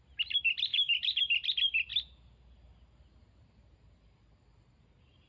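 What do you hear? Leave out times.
Sooty-headed bulbul calling: a short chirping phrase.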